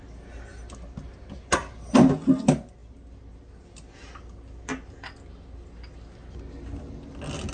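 Light clicks and knocks of a kitchen faucet being handled and lowered toward a stainless steel sink, loudest in a short clatter about two seconds in, with a brief rustle near the end.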